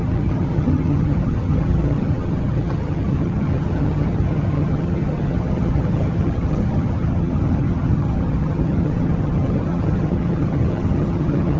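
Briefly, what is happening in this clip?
Straight-piped engine of a vintage school bus pulling steadily at freeway cruising speed, a constant drone with road and wind noise, heard from the driver's area inside the bus.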